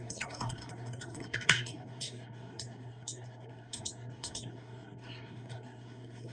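Computer keyboard keys tapped one at a time as a password is typed in: faint, separate clicks at an uneven pace, a dozen or more over several seconds.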